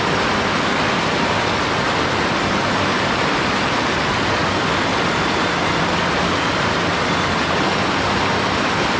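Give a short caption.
Mountain headwater stream rushing over rocks and small rapids: a steady, unbroken rush of water.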